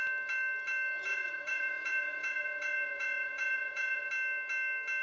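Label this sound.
crossing bell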